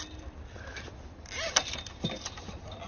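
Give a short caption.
Plastic zip ties clicking and rasping as they are threaded and pulled tight around a wooden post and a metal fence rail, with jacket and handling rustle.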